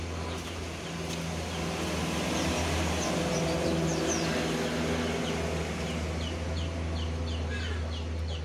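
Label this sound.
flycatcher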